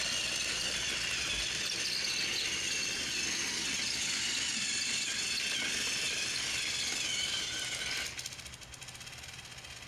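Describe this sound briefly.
Battery-operated Thomas the Tank Engine toy train running on plastic track.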